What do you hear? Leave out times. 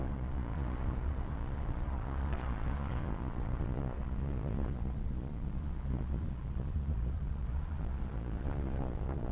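Steady rush of road and wind noise from a car being driven slowly along a town street.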